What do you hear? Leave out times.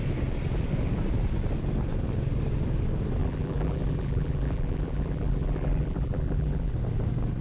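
Loud, steady wind rush over the microphone with the low drone of a TVS Apache 160 motorcycle's engine while riding at road speed.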